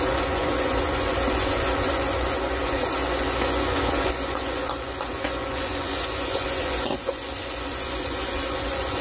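Pork cubes sizzling in a nonstick frying pan with sautéed onion, garlic and tomato as they are stirred in with a wooden spatula. Steady frying hiss, with a few light knocks of the utensil on the pan around the middle.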